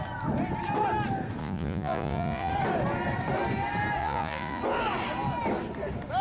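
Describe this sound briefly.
Several voices at a soccer game shouting and calling out over one another, high-pitched and with no clear words.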